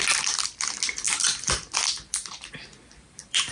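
Plastic wrapper of a mini Kit Kat crinkling in the fingers as it is opened: short irregular rustles and crackles, with a brief quiet stretch about two and a half seconds in.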